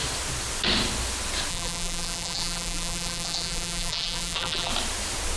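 A handful of separate keystrokes on a computer keyboard, single clicks with pauses between them, over a faint steady low hum.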